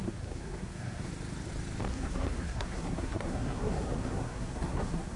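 Wind buffeting the microphone over the low, steady rumble of a vehicle moving at road speed.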